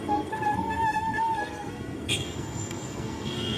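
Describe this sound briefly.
City bus interior while riding in traffic: steady engine and road rumble.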